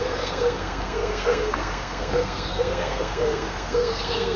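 Low hooting calls repeated about twice a second, with a few faint high bird chirps.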